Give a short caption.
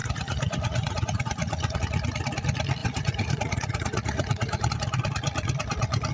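Landini testacalda tractors' single-cylinder two-stroke hot-bulb engines chugging with a fast, even beat while pulling ploughs under load.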